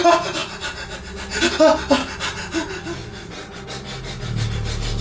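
A man's strained grunts and heavy breaths in a few short bursts. A low steady hum swells in during the second half.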